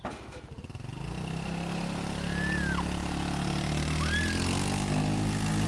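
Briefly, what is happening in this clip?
Small go-kart engine puttering.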